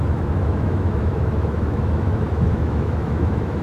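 Steady low rumble of tyre and engine noise inside a moving car's cabin as it drives through a road tunnel.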